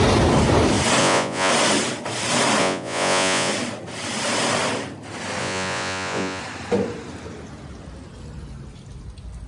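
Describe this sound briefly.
Marble gang saw cutting a block under a water spray.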